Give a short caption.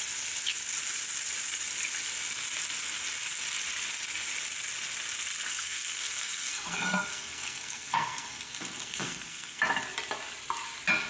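Zucchini, bell peppers and egg sizzling in hot oil in a frying pan.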